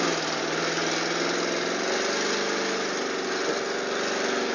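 Chevy pickup truck's engine running steadily under load as the truck pushes through deep mud and water in two-wheel drive, with a continuous wash of splashing water and mud.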